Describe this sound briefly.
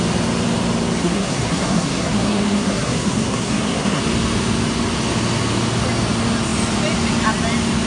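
A single-engine propeller plane on its takeoff run.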